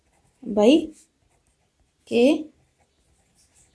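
Ballpoint pen writing on paper, faintly scratching in the gaps between two spoken words.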